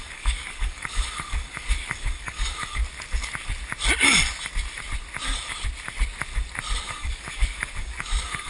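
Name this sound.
footsteps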